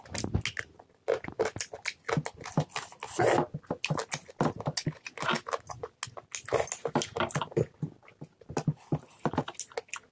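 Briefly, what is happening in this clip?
Close mouth sounds of a person chewing a mouthful of rice and chicken curry eaten by hand: many short, wet clicks.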